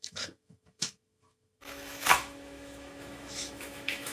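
A few soft clicks, then a steady low hum over which pink rubber kitchen gloves are rubbed and pulled at, with one sharp snap of rubber about two seconds in and fainter rubbing after.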